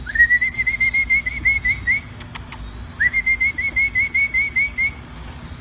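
A songbird singing two whistled phrases, each a rising slur followed by a quick run of about ten short, upturned notes. Two sharp clicks fall between the phrases.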